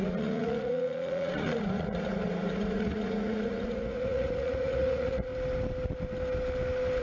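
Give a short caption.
Sport motorcycle engine pulling away.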